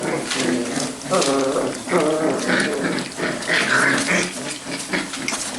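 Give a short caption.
Basset hound puppies play-fighting, giving faint little growls, grunts and whines.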